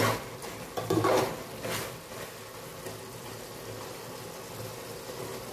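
Metal spoon scraping and clattering against the side of an aluminium pot while stirring simmering chicken, in two loud strokes in the first couple of seconds. After that the stirring is gentle and only the steady simmer of the broth is heard.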